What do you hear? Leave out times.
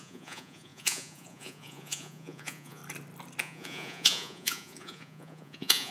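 Close-miked chewing of soft, buttery deshelled seafood (lobster and prawns).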